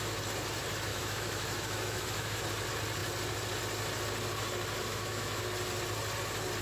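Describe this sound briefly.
Belarus MTZ-50 tractor's four-cylinder diesel engine running steadily at an even speed, heard from inside the cab while it works a ZTR-165 rotary mower. The level holds constant with a strong low hum and no change throughout.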